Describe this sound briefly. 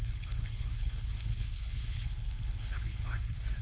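A steady low rumble fills the clip. Over it runs a faint, steady whine from a small electric RC helicopter, an Oxy 3+, flying at a distance.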